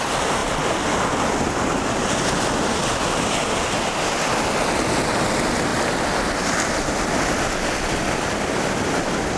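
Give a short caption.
Sea waves breaking and washing up a shelly beach in a steady wash, with wind buffeting the microphone.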